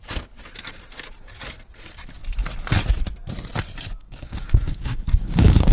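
Crumpled aluminium foil crinkling and rustling as a foil parcel is handled and pulled open. A few loud, dull thumps come near the end.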